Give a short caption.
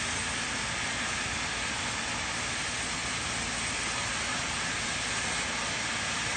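Large sawmill band saw running steadily as its blade rips lengthwise through a thick timber beam, a continuous even machine-and-cutting noise.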